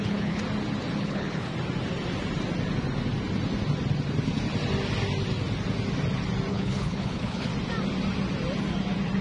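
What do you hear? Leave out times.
Steady background roar with indistinct voices and a low, wavering drone. No single sharp event stands out.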